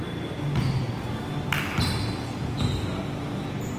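Basketball being dribbled on a hardwood gym floor, a run of bounces at an uneven pace.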